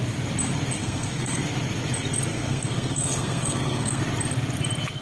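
Motorcycle and tricycle engines running in street traffic: a steady low engine hum over a wide wash of road noise. Faint short high-pitched chirps recur throughout.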